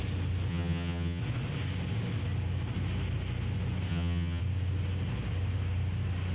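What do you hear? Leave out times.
High-speed passenger ferry under way at speed: a steady low engine drone under the rushing of its wake and wind across the open deck.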